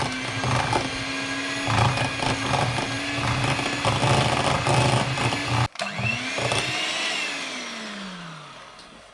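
Hand blender running in a bowl of white twaróg cheese and sour cream, blending it smooth. It cuts out about five and a half seconds in, is switched on again briefly, then spins down with a falling pitch.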